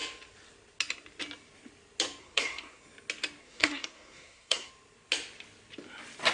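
Uneven metallic clicks and clinks from a torque wrench and socket on the connecting-rod cap bolts and the crankshaft of a bare Honda engine bottom end, about a dozen in all, some ringing briefly.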